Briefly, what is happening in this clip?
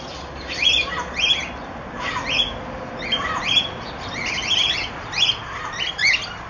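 Rose-ringed parakeets squawking.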